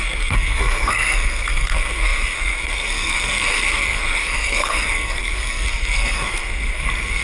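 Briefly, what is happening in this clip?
Sea water sloshing and splashing around a paddled kayak.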